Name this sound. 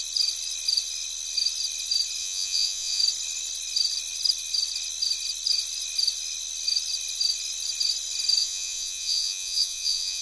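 chirping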